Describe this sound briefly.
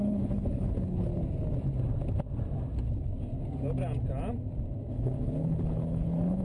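Renault Clio rally car's engine heard from inside the cabin, driven hard through the gears: the pitch climbs and drops back sharply at each shift.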